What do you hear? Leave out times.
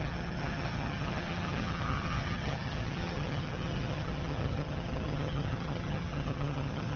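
Street traffic: motor vehicle engines running steadily with a heavy low rumble.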